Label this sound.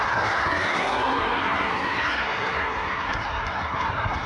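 traffic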